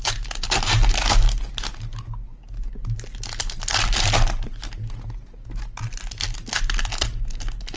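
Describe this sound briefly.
Upper Deck hockey card packs being torn open one after another.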